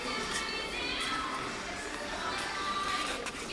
Epicentr, Zaporiz'ke Hwy, . Dnipro, Ukraine - Epicentr [Dnipro]
Dnipropetrovsk Oblast, Ukraine, 27 May 2017